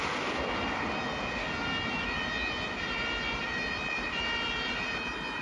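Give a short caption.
Two-tone German fire-engine siren (Martinshorn) on a TLF 16/25 fire engine running on an emergency call. The siren alternates steadily between two pitches, growing louder as the engine approaches.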